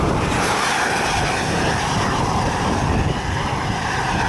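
Wind rushing and buffeting over the microphone of a camera on a moving bicycle, a steady loud rush with a low, uneven rumble.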